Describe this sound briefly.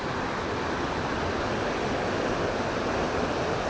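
Steady rushing of a waterfall and its cascades, growing gradually louder as they are approached.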